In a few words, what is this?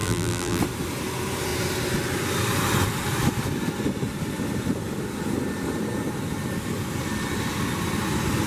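car engine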